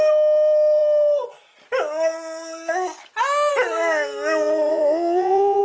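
Dog howling with its muzzle raised, in three long drawn-out howls. The first is held on one steady pitch. The second is shorter. The last slides down in pitch and then holds steady.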